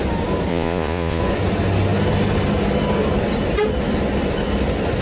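Hino AK8 bus's diesel engine running under way, heard from inside the cabin as a steady low drone with road noise, and a horn sounding briefly.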